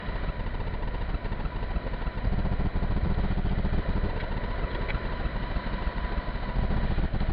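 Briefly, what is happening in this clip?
Wind rushing over a moving action-camera microphone, with the rolling roar of skateboard wheels on asphalt during a downhill longboard run.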